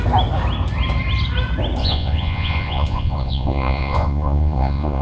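Birds calling: a run of short, quick chirps and clucks, over a steady low rumble.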